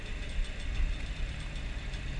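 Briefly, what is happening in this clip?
A boat engine idling, heard as a low, steady rumble.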